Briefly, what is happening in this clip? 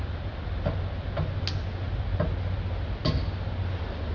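Irregular light metallic clicks and ticks as the spring clip is pressed into place on a rear brake caliper.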